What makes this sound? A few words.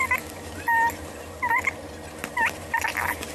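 animal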